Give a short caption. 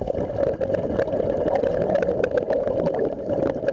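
A scuba diver breathing underwater, heard through the camera.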